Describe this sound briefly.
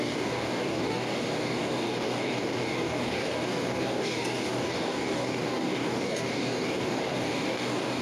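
Steady cabin noise inside a jet airliner taxiing: engine and ventilation rumble with a low hum.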